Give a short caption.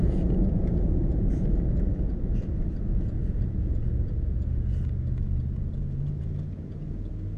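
Road and engine noise inside a moving car's cabin.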